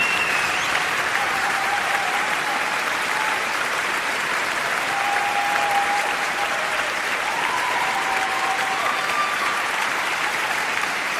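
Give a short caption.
Large audience applauding steadily, with scattered voices calling out over the clapping.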